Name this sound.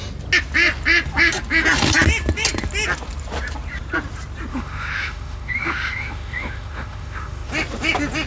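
duck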